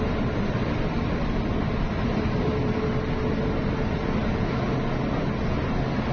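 Steady road noise of a vehicle driving at speed, tyres and engine heard from inside the vehicle, with a faint steady hum that comes and goes.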